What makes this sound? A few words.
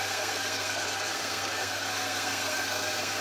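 lathe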